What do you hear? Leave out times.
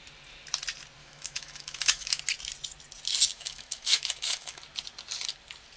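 Foil wrapper of a 2020-21 Upper Deck hockey card pack crinkling and tearing as it is ripped open by hand.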